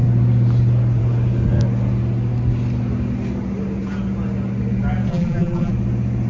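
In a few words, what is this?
machine hum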